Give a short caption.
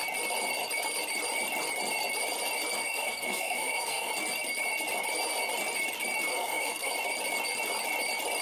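A dense, unbroken mass of tiny clinks and tinkles from a great many glass drinking-bird (dipping-bird) toys bobbing at once, with a few steady high ringing pitches running through it.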